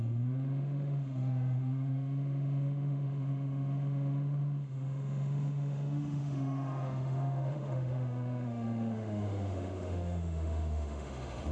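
Semi truck's diesel engine running hard under full load as it drags the pulling sled: a steady deep drone with a faint high whistle above it. The engine note sags lower over the last few seconds and eases off near the end.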